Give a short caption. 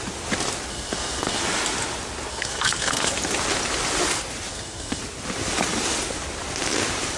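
Handling noises: rustling of winter clothing with scattered sharp clicks and knocks as a roach is lifted out of an ice hole and held.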